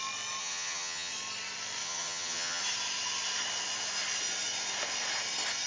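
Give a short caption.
Hot-air rework station blowing through a very small nozzle to melt the solder of a tiny surface-mount connector.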